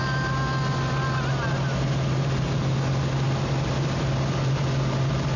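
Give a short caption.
Steady drone of a small single-engine propeller plane in flight, heard from inside the cabin, with an unbroken low hum.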